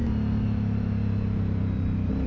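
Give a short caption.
Aprilia Dorsoduro 750's V-twin engine heard from the rider's seat under way.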